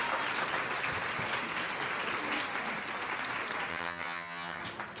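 Audience applause, a steady patter of many hands clapping that dies away near the end.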